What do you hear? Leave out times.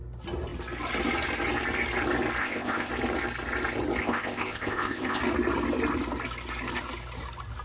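A 2000 Western Pottery High Boy 1.6-gallon-per-flush toilet flushing.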